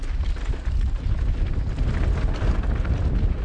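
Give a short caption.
Wind buffeting the microphone of a helmet-mounted GoPro and tyres crunching over loose dirt and rock as a mountain bike runs fast down a downhill trail.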